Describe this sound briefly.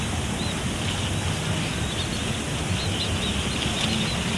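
Outdoor rural ambience: a steady low rumble of wind on the microphone, with faint bird chirps throughout.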